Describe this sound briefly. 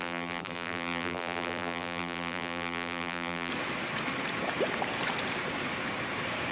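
Pool water sloshing, with scattered small splashes and drips, as a swimmer standing in the water makes freestyle arm strokes and dips her face in to exhale, over a steady watery hiss.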